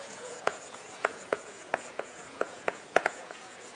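Chalk writing on a blackboard: a string of about ten sharp, irregular taps with faint scratching between them.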